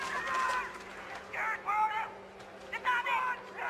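Four short, high-pitched cries with wavering pitch, spread across the few seconds, over a steady low hum.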